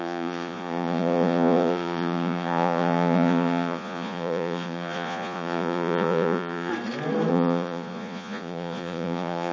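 A herd of beef cattle on a drive mooing, many animals calling at once in overlapping, drawn-out moos. The loudest calls come about two and a half to three and a half seconds in.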